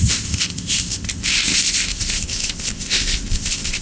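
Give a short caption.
Footsteps crunching and rustling through dry fallen leaves, a run of irregular steps.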